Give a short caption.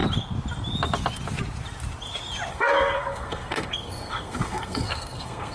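Plastic air filter housing and intake duct being worked loose by hand and with a screwdriver: scattered clicks and knocks.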